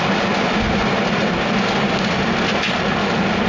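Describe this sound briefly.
Propane-fired furnace running with a steady roar while molten metal is poured.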